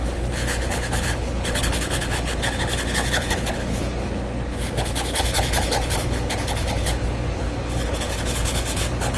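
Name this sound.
marker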